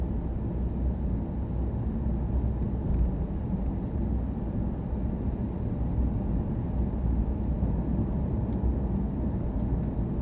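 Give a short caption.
A car driving along a road, heard from inside.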